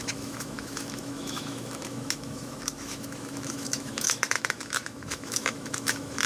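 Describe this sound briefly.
Cardboard-and-plastic blister pack of a microSD card being torn open and handled.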